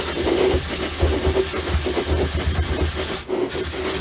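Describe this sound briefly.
Coarse steel wool rubbed dry over a bronze-filled PLA (Bronzefill) 3D print, a continuous scratchy rubbing as it polishes the sanded surface.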